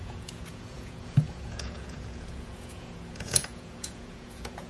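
Light clicks and taps as a wooden stick stirs white paint in a small glass jar and the nail tools are handled, with two sharper knocks about a second and a half and three and a half seconds in.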